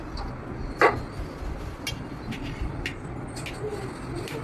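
Stainless steel kitchenware clinking: one sharp clink about a second in, then a string of lighter clicks and taps as a knife cuts steamed egg on a steel plate.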